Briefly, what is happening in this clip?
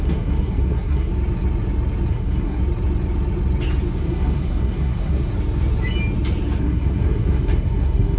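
Scania N230UD OmniCity bus's five-cylinder diesel engine, heard from inside the bus.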